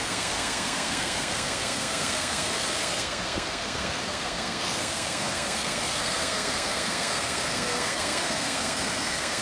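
Steady roar of Düden Waterfall: heavy falling water making an even rushing noise, with one short knock about three and a half seconds in.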